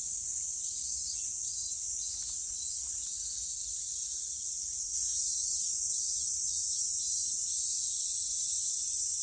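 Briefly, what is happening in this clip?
Summer cicadas singing in a loud, steady, high-pitched chorus.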